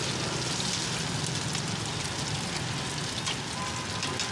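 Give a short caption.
Cubes of taro-flour cake sizzling and crackling in hot oil in a wide flat frying pan, with short clicks and scrapes as a metal spatula and spoon turn them against the pan.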